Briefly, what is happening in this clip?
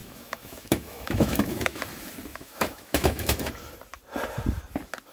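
Footsteps on a concrete floor and the knocks of gear being carried, going out through a door, with irregular thumps and clicks.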